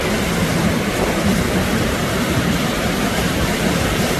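Wind buffeting the microphone over the steady wash of breaking surf, a continuous rumbling rush with no distinct events.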